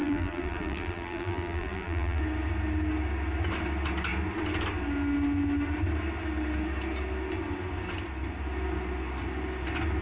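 Bobcat mini excavator's diesel engine running steadily while the boom and bucket dig into wet mud. A tone rises and falls away several times as the hydraulics work, and there are a few knocks and scrapes from the bucket.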